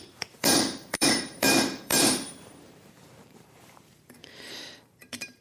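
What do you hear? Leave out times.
Hammer blows driving a slot punch into a red-hot steel bar on an anvil.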